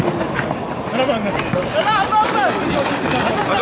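Players' voices calling across a football pitch, with two sharp knocks, the first as a football is kicked just after the start and the second about a second and a half later.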